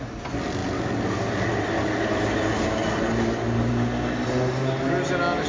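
Engine and road noise of a moving vehicle heard from inside the cabin, a steady low drone, with indistinct talking over it toward the end.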